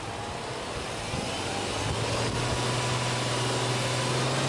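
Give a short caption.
Subaru Legacy B4 2.0GT's turbocharged flat-four engine revved with the car standing.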